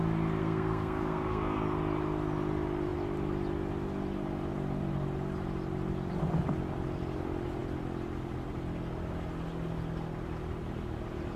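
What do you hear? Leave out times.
Federal Signal Model 7B single-phase siren coasting down after its alert cycle: a low hum that slowly fades.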